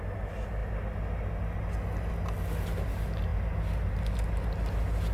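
Freight train's diesel locomotives approaching, a low steady engine rumble that grows gradually louder.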